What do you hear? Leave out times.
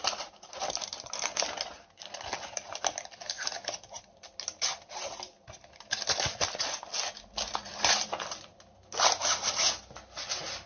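Aluminium foil and the paper wrapper of a chocolate bar crinkling and rustling as they are peeled open by hand.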